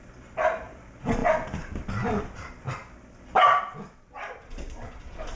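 Shetland sheepdogs barking during play: a series of about six short barks, the loudest a little past halfway.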